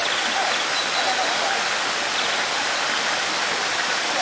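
Steady, even hiss of rainforest ambience.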